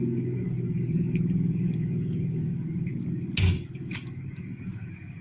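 Steady low hum from a powered-up Jack Rodwell JR-5500R Pro amplifier. A sharp click about three and a half seconds in, with the hand at the power switch, is followed by a lighter click, and the hum eases down after it.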